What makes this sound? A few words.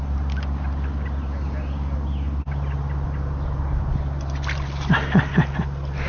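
outdoor ambience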